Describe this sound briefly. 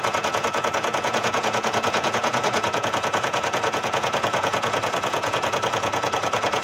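Brother PE770 single-needle embroidery machine stitching at speed: a fast, even clatter of needle strokes over a steady motor whine. It is sewing the first outline onto the towel, the placement stitch.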